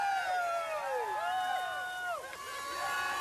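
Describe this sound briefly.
Several men yelling and whooping together, with long overlapping cries that rise and fall in pitch.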